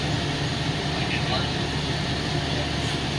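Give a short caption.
Fire apparatus diesel engine running steadily at a constant speed, driving the aerial ladder's hydraulics while the ladder is worked. Faint voices and occasional small clicks sound over the engine.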